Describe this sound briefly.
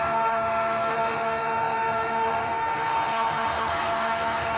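Plunge router running at full speed, its bit back-cutting the edge of an end-grain hardwood cutting board in light passes up to a line.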